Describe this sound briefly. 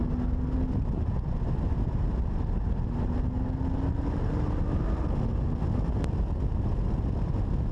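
BMW car on the move: steady road and wind noise.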